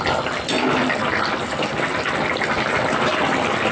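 Fish-curry broth boiling in a kadai, a steady bubbling and crackling. A sudden louder clatter comes about a second in.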